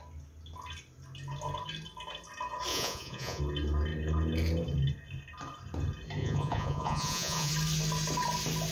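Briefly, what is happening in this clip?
Water running from a bidet tap into the ceramic bowl and splashing as a small child's hand plays in the stream.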